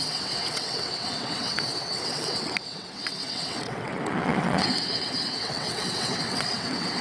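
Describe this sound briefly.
Outboard motor running steadily.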